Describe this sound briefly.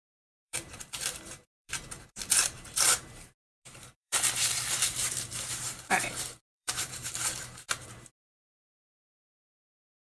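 Thin printed paper being handled, torn and crumpled by hand, in stop-start bursts of crinkling with brief silent gaps.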